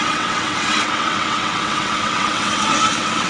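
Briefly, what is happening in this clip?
Band saw mill running steadily while a log is fed through the blade and sawn into boards. It makes a continuous, even machine noise with a constant whine and does not pause.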